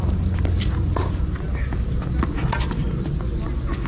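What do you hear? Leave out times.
Tennis rally: sharp pops of the ball coming off racket strings and bouncing on the court.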